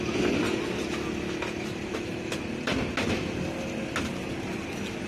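Steel cleaver knocking sharply against a metal griddle pan twice, about two and a half seconds in, with a fainter tap a second later, while a large flatbread is cut into pieces; a steady low hum runs underneath.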